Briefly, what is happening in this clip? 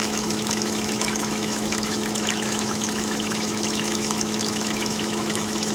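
Steady low electric hum with water trickling: the small pump and hoses circulating cooling water through a distillation condenser.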